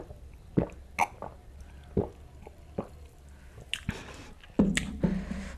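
Close-miked swallowing of cola from a glass: several sharp gulps about a second apart, then wet mouth sounds. A louder wet cluster about five seconds in carries a short low throaty sound.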